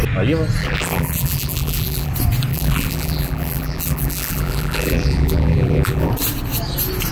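Low voices speaking briefly near the start, about four and a half seconds in and again just before the end, with scattered light clicks and rustling between them.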